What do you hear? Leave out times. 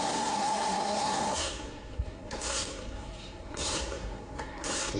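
Workshop assembly sounds: a few light clicks.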